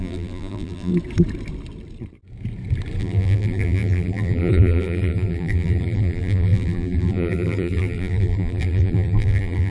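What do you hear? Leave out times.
Water of a deep karst spring rushing and gurgling, a steady low churning noise with scattered small clicks, broken by two short gaps.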